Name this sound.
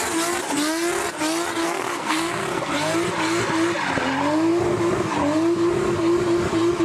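car burnout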